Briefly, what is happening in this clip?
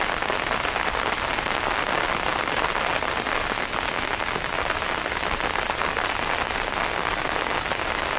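Steady rain falling on a maple forest, an even hiss dotted with the sharp ticks of single drops landing close by.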